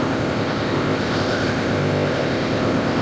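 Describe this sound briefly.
Boeing 787-8 Dreamliner's Rolls-Royce Trent 1000 jet engines landing: a steady jet hum with a faint whine that slowly grows louder on approach.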